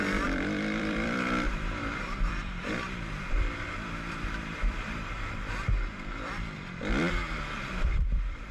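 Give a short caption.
Honda CRF250 four-stroke single-cylinder motocross bike engine, revving up and dropping back over and over as it accelerates and shifts around a dirt track, with wind buffeting the microphone.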